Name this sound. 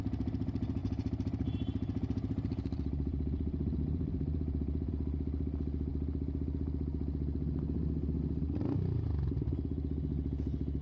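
motorcycle exhaust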